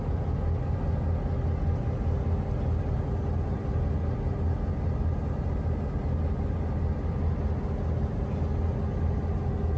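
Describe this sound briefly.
Diesel freight locomotives idling at a standstill: a steady low engine rumble.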